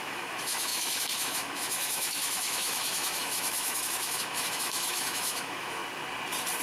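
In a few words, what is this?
paintbrush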